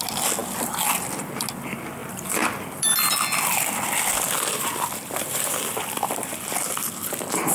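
Close-miked biting and chewing of crispy KFC fried chicken: many short, sharp crunches of the breaded coating at an irregular pace.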